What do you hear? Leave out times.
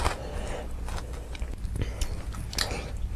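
Close-up eating sounds of a person chewing a mouthful of molten chocolate, with irregular wet mouth clicks.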